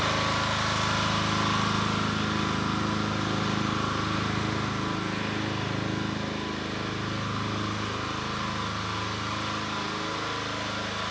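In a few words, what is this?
diesel generator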